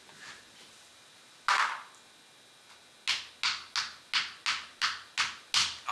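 A board-game piece tapped from space to space along the game board: a run of about ten evenly spaced sharp clicks, roughly three a second, after a single sharper click a couple of seconds earlier.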